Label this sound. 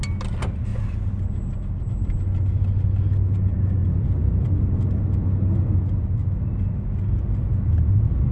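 engine bay parts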